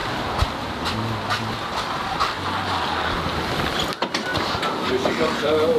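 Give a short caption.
Steady rushing noise of wind on the microphone while walking.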